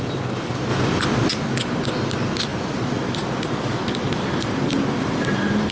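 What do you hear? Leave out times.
Light, irregular clicks of a metal fork tapping against an aluminium foil pie tin as the pastry edge is crimped, over a faint steady hum.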